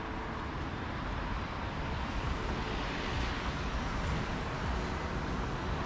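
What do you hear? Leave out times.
Steady city street traffic noise.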